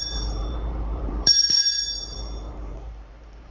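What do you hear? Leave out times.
Altar bell rung at the elevation of the chalice during the consecration.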